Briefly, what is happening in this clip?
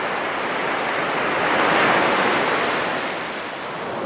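Sea surf breaking on a sandy beach.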